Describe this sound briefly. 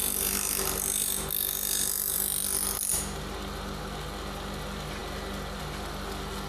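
Angle grinder with a buffing disc running.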